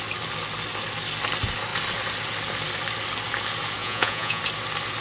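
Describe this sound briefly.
Marinated steak strips sizzling steadily in a hot skillet with sliced bell peppers and onions, with a few faint light clicks scattered through.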